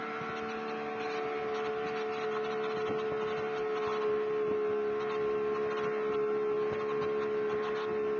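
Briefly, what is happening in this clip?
Outboard motor running steadily at speed while towing, a loud, constant engine note that dips slightly now and then.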